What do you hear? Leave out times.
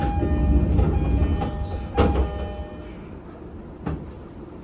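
Side door of a JR East E231-series commuter train sliding open at a station stop.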